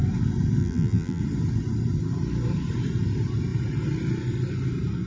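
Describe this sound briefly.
Motorbike and scooter traffic passing close by, small engines running steadily.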